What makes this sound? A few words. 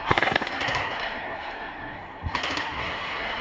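airsoft gun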